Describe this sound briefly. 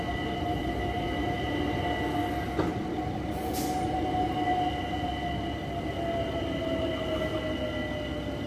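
London Overground Class 378 electric train crossing and drawing away.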